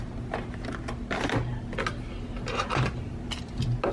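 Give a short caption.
Handling of craft supplies on a work table: a scattering of short clicks and knocks, a few in quick clusters, over a steady low hum.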